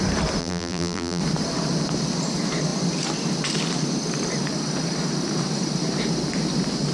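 Footsteps of someone walking along a paved woodland path, over a steady high-pitched drone of insects, with scattered small clicks.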